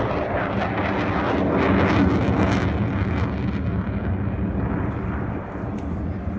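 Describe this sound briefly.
F-16 fighter jet flying past low and very loud.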